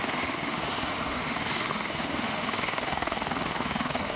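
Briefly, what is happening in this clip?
Airbus Helicopters EC120 Colibri, with its single Turbomeca Arrius turboshaft, running in a low hover close to the ground: loud, steady rotor and engine noise with a thin high-pitched turbine whine over it.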